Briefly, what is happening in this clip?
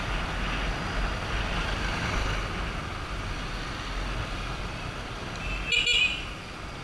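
Motorcycle engine running at riding speed under steady wind noise.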